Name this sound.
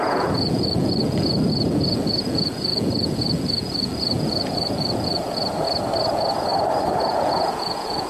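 jet aircraft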